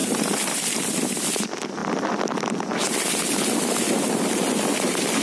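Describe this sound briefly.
Heavy tropical downpour with strong gusting wind: a loud, steady rushing hiss, with wind buffeting the microphone.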